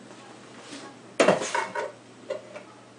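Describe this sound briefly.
A utensil clinking and knocking against a metal cooking pot of peach sauce, about half a dozen separate knocks.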